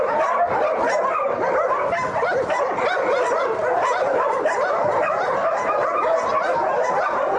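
Many dogs barking and yelping at once, a loud, steady chorus of overlapping barks with no break.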